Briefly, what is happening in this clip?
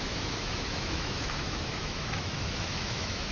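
Steady, even rush of fast-flowing river water, with no break or change.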